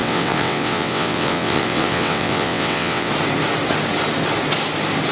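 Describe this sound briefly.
Steel-fabrication production-line machinery running steadily, with steel channel lengths clattering on the line in a continuous metallic rattle and a few louder clanks.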